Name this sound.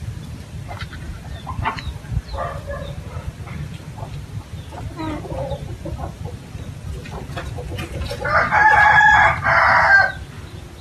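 rooster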